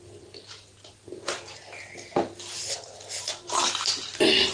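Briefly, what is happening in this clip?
A person chewing and crunching crunchy snack food in irregular bites, with wet mouth sounds between the crunches.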